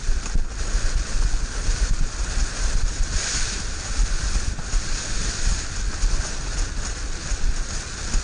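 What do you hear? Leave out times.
Wind buffeting the microphone of a camera mounted on a windsurf sail, over water rushing and chopping under a slalom board planing at speed.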